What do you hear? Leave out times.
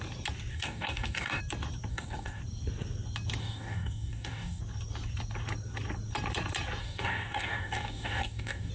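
Small metallic clicks and clinks from handling an angle grinder: the grinding disc is unscrewed and a twisted-wire cup brush is threaded onto the arbor and spun on by hand.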